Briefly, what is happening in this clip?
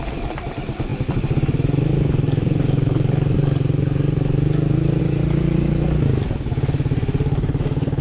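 Bicycle tyres rolling over a dirt and gravel track, picked up by a camera on the handlebars: a continuous rough rumble and crunch with rattling.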